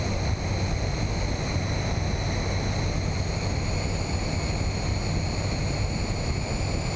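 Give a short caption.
Flight Design CTSW light aircraft's engine and propeller running steadily in flight, under a heavy rush of airflow over the outside-mounted microphone.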